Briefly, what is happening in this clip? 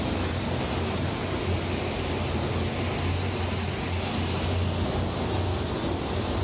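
Gravity-feed spray gun hissing steadily as it sprays 2K automotive clear coat.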